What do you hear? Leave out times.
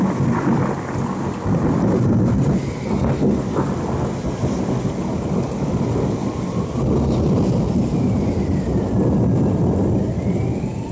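Thunder rumbling on and on, low and loud, with rain falling.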